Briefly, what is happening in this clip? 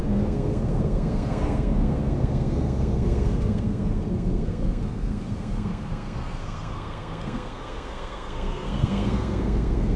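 Ford Mustang EcoBoost's turbocharged 2.3-litre four-cylinder engine heard from inside the cabin while driving, its note rising and falling with the revs.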